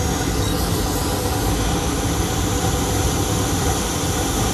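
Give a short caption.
Hot air rework station blowing a steady hiss of hot air onto a small inductor to melt its solder for removal.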